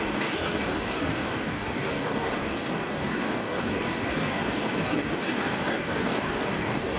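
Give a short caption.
Freight cars of a long manifest train rolling past: a steady rumble and clickety-clack of steel wheels over the rail joints.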